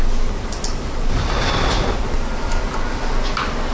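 Computer mouse button clicking three times, single sharp clicks at irregular intervals over faint room noise, as file-overwrite prompts are confirmed.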